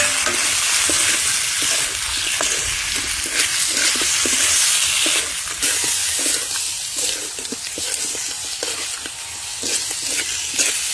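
Whole raw shrimp sizzling in hot oil with garlic and chili as they are stir-fried, a steady frying hiss that is loudest as they first hit the pan, with many short clicks and scrapes of stirring against the pan.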